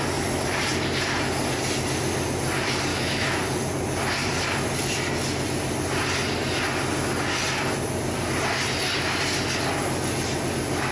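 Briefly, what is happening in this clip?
Compressed-air blow gun hissing in repeated short bursts as it blows out a lube oil filter element, over the steady drone of running engine-room machinery.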